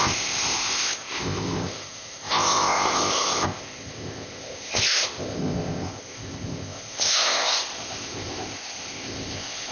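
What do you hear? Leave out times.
Carpet-cleaning equipment hissing steadily.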